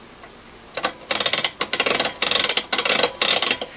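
Rotary wafer switches of a Keithley 260 nanovolt source clicking through their detent positions in quick runs, starting about a second in. The switches are being worked back and forth to spread freshly applied DeoxIT Gold contact cleaner over their contacts.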